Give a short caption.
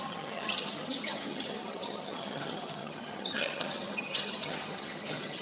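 Basketball being dribbled and bounced on a hardwood gym floor, with sneakers squeaking in short high-pitched chirps and players calling out, all echoing in a large hall.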